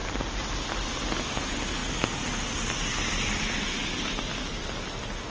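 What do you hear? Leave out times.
Steady rain falling.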